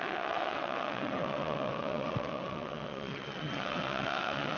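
Ambient sound of a football match in a stadium during play: a steady wash of noise with no commentary. A thin, high, steady tone comes in about halfway through and is held for around three seconds.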